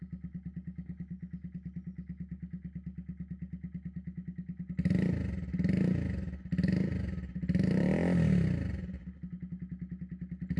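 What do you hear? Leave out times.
Honda Monkey 125's single-cylinder four-stroke engine running through a full Akrapovic exhaust with its new header pipe. It idles steadily.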